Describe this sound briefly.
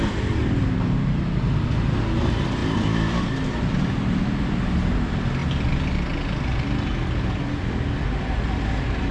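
City street traffic: motor vehicle engines running and passing close by, a steady rumble throughout.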